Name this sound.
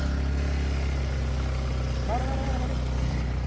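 vehicle engine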